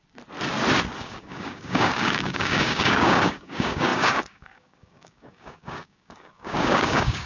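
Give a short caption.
Rustling and scraping handling noise as a phone's microphone rubs against a cat's fur and bedding.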